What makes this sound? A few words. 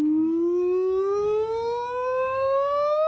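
siren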